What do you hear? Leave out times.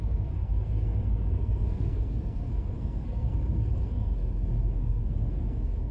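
Steady low road rumble heard inside a moving car's cabin as it drives on a snow-covered highway.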